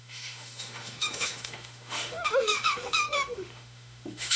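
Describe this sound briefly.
Squeaker inside a plush dog toy squeaking in repeated short bursts as a small dog chews and bites it.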